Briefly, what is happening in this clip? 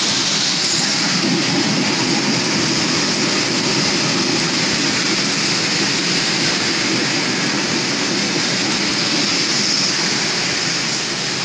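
Pet food production line machinery running: a steady hiss with a low hum underneath.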